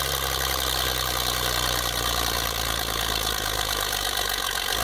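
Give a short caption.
Oliver 1750D tractor's six-cylinder diesel engine running hard under load while pulling a weight-transfer sled, its steady note sagging slightly in pitch.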